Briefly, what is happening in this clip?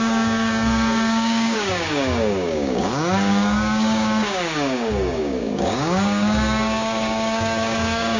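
Petrol two-stroke chainsaw running at high revs. Its engine pitch drops away and climbs back up several times as the throttle is let off and opened again while it saws down through a cardboard box of ground biscuits.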